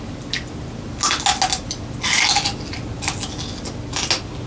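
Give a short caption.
Biting into and chewing a celery stick dipped in spicy cheese sauce, with crisp wet crunches close to the microphone.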